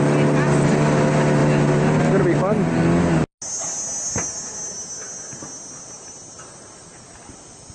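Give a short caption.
Outboard motor of a river longboat running at speed, a steady low hum over water rushing past the hull.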